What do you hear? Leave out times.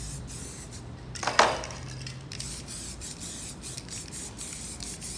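Aerosol spray-paint cans hissing in long, nearly continuous sprays, with a few short breaks. Five short, sharp knocks stand out as the loudest sounds.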